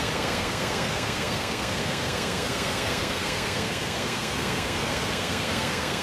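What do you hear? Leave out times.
A large waterfall's torrent crashing steadily into its pool, a loud unbroken rush of water with no change in level.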